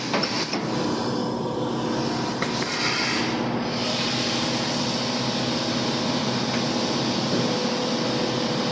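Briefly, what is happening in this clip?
Automatic blow moulding machine running: a steady mechanical hum with a hiss of compressed air that swells and dies away several times, and a few brief knocks.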